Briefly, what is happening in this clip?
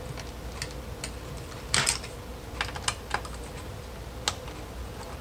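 Small Phillips screwdriver clicking on the captive screws and the laptop's bottom case as the screws are backed out, one after another: about a dozen light, sharp clicks at irregular intervals.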